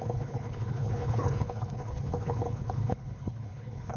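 Steady low hum of a natural-gas boiler and its hydronic heating system running, with a faint steady tone above it and a few light clicks.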